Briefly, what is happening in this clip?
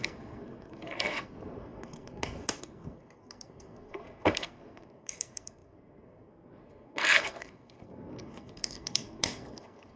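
Plastic LEGO bricks and plates being handled and pressed together: scattered clicks and short rattles.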